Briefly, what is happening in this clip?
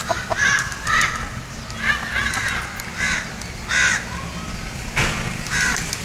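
Chickens clucking.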